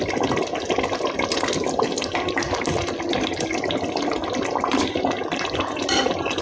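Tomato and red-oil stew simmering in a stainless steel pot, a steady bubbling with many small irregular pops, and one sharp click a little before the end. The sound cuts off abruptly just before the end.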